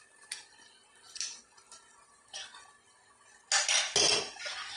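A metal spoon clinking against a metal cooking pot: a few light taps, then a louder clatter of metal on metal a little before four seconds in.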